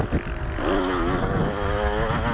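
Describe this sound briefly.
KTM 125 SX two-stroke motocross engine, heard from the rider's helmet camera, revving hard and falling off again and again as it accelerates, shifts and slows for corners. Wind rushes on the microphone throughout.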